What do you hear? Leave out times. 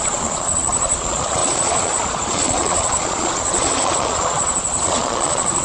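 Small waves lapping on a stony lakeshore, a steady wash that swells and eases.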